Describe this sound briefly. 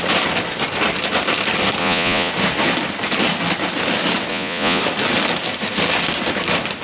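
Wood-shaving bedding being poured into a clear plastic storage bin.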